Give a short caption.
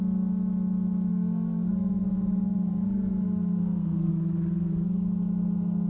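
Quadcopter drone's propellers and motors buzzing loudly and steadily, the pitch shifting slightly up and down a few times as the drone adjusts its flight.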